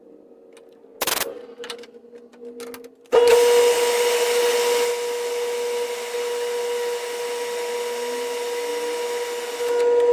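A few clicks, then a metal lathe comes in suddenly and runs with a steady whine over a hiss, turning a small brass crosshead part.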